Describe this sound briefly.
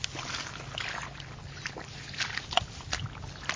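Hands digging and scooping through wet mud and shallow muddy water, irregular squelches and splashes.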